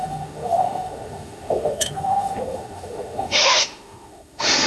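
Marker writing on a whiteboard: faint scratching, then two short, louder scratchy strokes, one a little past halfway and one near the end.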